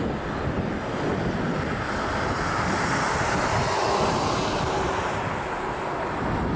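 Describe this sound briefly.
Jet engines of a twin-engine airliner coming in to land.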